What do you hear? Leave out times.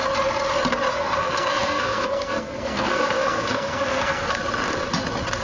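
Metal scoop shovel pushed along a cattle feed trough, scraping out leftover feed in one continuous scrape.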